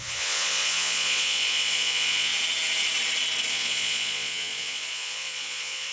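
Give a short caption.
Electric grinders with thin cut-off discs cutting steel: a steady high motor whine under a dense grinding hiss.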